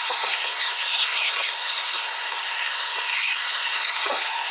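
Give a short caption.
Short, high-pitched chirping squeaks come and go over a faint steady whine.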